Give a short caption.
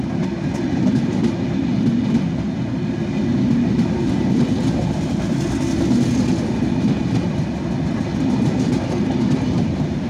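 Passenger coaches of the Panchagarh Express passing close by at speed. A steady rumble with the clickety-clack of wheels running over the rail joints.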